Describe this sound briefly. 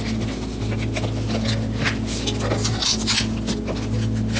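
Plastic binder sleeves crinkling and rustling, with light clicks and taps, as photocards are slid into the pockets.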